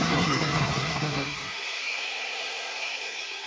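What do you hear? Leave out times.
Corded jigsaw cutting through a wooden countertop, the blade chattering hard.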